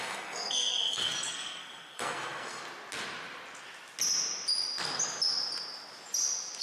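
Basketball being dribbled on a hardwood gym floor, bouncing about once a second, each bounce echoing through the hall, with sneakers squeaking sharply on the floor.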